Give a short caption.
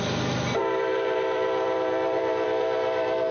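CSX GE Evolution-series DC diesel locomotive's multi-chime air horn sounding a series of blasts.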